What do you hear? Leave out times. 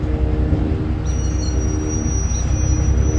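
Diesel switcher locomotive engine rumbling as it pulls passenger coaches slowly along, growing gradually louder as it approaches.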